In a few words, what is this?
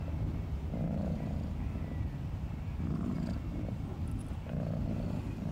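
cat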